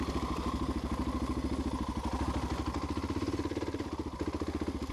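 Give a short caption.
Single-cylinder four-stroke dual-sport motorcycle engine running under way, the throttle opening and closing.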